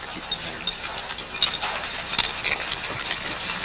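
Mule team hauling logs through deep snow: hooves crunching in the snow and harness hardware clinking, with several sharp cracks and knocks a couple of seconds in.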